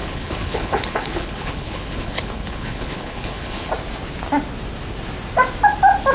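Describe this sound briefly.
Two-week-old Labrador Retriever puppies whimpering and squeaking: short high cries in several clusters, with pauses between.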